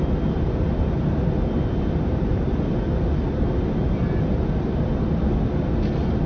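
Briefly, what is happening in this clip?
Airliner cabin noise in flight: a steady low rumble of jet engines and rushing air, holding level without change.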